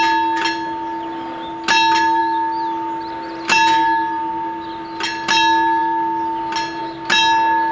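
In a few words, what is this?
level crossing bell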